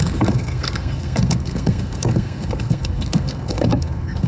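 Irregular light knocks and taps on a plastic fishing kayak, several a second, over a steady low rumble of wind on the microphone.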